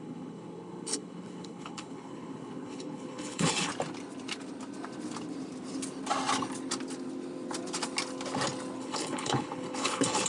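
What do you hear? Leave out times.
Stepper motors of a shop-built CNC router whining.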